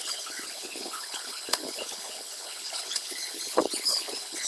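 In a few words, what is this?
wire cutter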